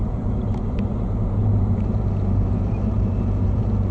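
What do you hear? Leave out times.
Steady low hum and rumble.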